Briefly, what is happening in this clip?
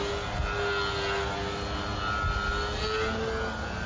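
Engine of a small fixed-wing aircraft droning in flight overhead.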